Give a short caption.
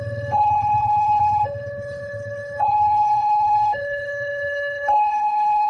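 Railway level-crossing early-warning siren sounding from a horn loudspeaker on the signal pole.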